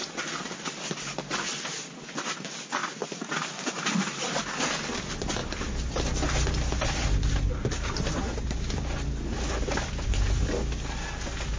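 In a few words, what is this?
ice shelter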